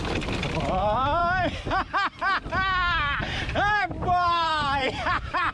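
Wind and tyre rumble from a mountain bike riding down a dirt trail, and from about half a second in, a rider's wordless high-pitched whoops and hollers that rise and fall repeatedly over it.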